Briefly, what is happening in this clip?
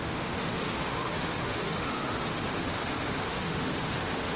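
Steady rush of churning water in an indoor water park's current channel, an even unbroken noise with a faint steady hum beneath it.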